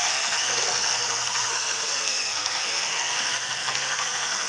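Corded electric drill with a paddle mixer attachment running steadily, stirring tint into a bucket of paint.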